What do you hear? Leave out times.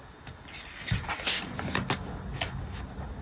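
Paper sticker being handled: light rustles and crinkles of a die-cut paper cloud sticker and its backing as it is peeled and pressed onto a planner page, with a few sharp clicks and taps.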